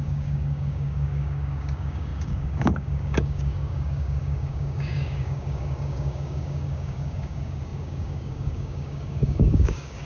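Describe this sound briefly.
Low steady hum of a stationary 2021 GMC Yukon XL idling.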